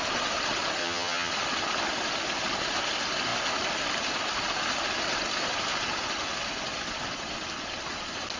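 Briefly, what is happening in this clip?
Small waterfall pouring from a stone-lined outlet into a woodland stream.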